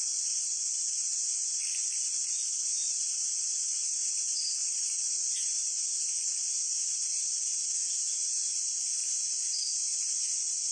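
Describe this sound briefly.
Steady high-pitched chorus of insects, such as crickets.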